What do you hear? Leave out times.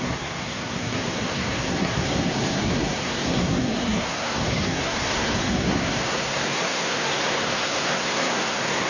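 Ocean surf breaking and washing through the shallows.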